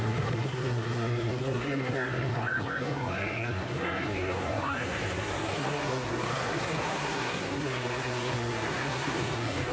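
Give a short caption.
A pack of IMCA Modified dirt-track race cars' V8 engines running together at racing speed, with their pitch rising and falling as the cars pass and accelerate.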